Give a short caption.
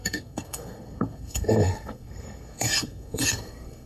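A metal utensil clicking and scraping against a ceramic butter crock as butter is dug out, in a series of sharp ticks.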